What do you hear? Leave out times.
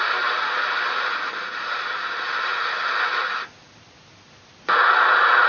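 CB radio on AM channel 6 receiving distant skip signals from across the ocean: a hiss of static with faint, garbled voices and steady whistling tones.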